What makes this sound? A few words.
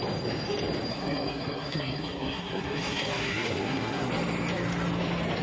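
train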